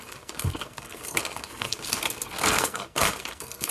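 Hands rummaging through a pile of costume jewelry: small metal pieces clicking and clinking against each other amid rustling, with a soft thump less than a second in.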